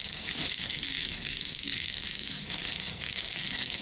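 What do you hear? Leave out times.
Night chorus of frogs and insects: a steady high-pitched trilling with many short, sharp clicks or calls scattered through it.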